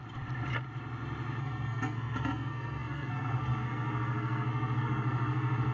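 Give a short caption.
Tractor engine running steadily while pulling a loaded forage wagon, heard from inside the cab, with a few sharp rattles and knocks from the rig along the way.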